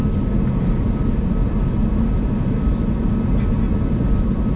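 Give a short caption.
Cabin noise inside a taxiing Airbus A321neo: a steady low rumble of its Pratt & Whitney geared turbofans at taxi power and of air and airframe, with a faint steady whine. A few faint clicks or rattles sound above it.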